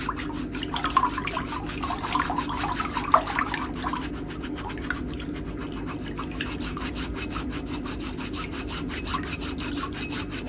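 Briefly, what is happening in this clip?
Stainless steel foot file rubbing over the heel and sole of a foot in fast, continuous strokes, scraping off dry, flaky skin, over a low steady hum.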